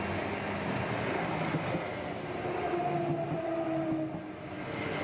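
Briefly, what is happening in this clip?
A 3000 class diesel railcar passing close by at a level crossing: engine and wheels running.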